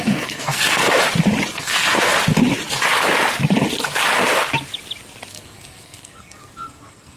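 Water splashing hard in a shallow muddy puddle, in five splashes about a second apart that stop about four and a half seconds in.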